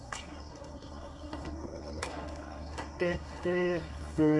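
A few light clicks of tongs on the gas grill's grate over a faint steady outdoor drone. About three seconds in, a voice starts singing short held notes, then one long note that steps in pitch, louder than anything before it.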